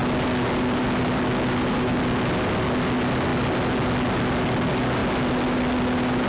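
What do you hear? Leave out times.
Radio-controlled model aircraft in flight, heard from its onboard camera: the motor and propeller run steadily under a loud, constant rush of wind over the microphone.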